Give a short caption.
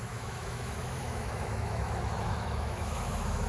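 Road traffic.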